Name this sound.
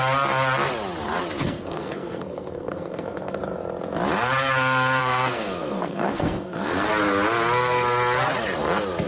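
chainsaw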